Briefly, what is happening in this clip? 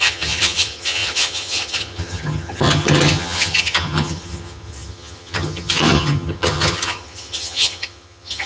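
Screwdriver turning rusty wood screws out of an old steel hinge on a wooden board: faint, irregular scraping and creaking with scattered sharper clicks.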